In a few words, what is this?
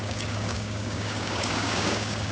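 sea waves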